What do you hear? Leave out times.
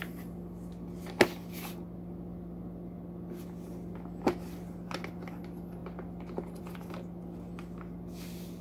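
Hard plastic pistol case and HK P8A1 pistol being handled: scattered sharp clicks and light rustling.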